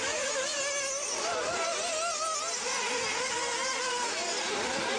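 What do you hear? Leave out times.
Several nitro-powered 1/8-scale RC buggies racing together, their small two-stroke glow engines making a high buzzing whine whose pitches keep rising and falling as they throttle up and lift off around the track.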